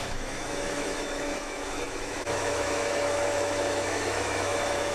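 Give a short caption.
Ultenic TS1 robot vacuum starting up and running.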